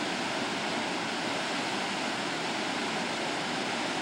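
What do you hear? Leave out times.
Brown floodwater of a large river rushing through rocky rapids, a steady, unbroken roar of white water.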